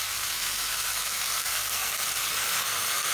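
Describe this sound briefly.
Pork sausages and rashers of back bacon frying in a non-stick frying pan: a steady sizzling hiss of hot fat.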